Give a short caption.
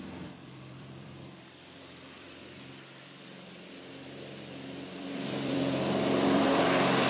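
Piper Aztec's twin piston engines and propellers running as the airplane powers up for its takeoff roll.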